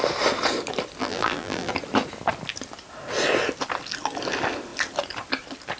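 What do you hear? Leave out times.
A person biting and chewing mouthfuls of kimchi cream fried rice with melted mozzarella, with many sharp wet clicks of the mouth and teeth in several bouts of chewing.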